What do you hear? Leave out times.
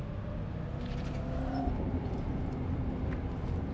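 Road traffic: a motor vehicle's engine running close by.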